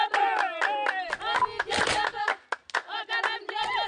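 A group of Himba women singing together with hand clapping, the claps coming sharp and uneven, several a second.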